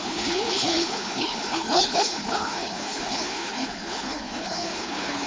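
Several nitro RC cars racing, their small engines revving up and down in quick, overlapping rises and falls as they accelerate and brake around the track.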